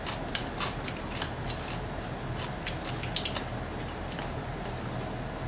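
Eating sounds: a string of soft, irregular clicks from chewing and spoon use, over a low steady hum.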